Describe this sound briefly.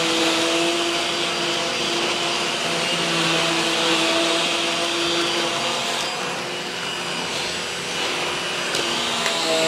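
Numatic Henry canister vacuum running with a battery-powered EBK360 DC electric power nozzle attached, being pushed over carpet: a steady motor hum with a whine on top that wavers slightly as the nozzle moves.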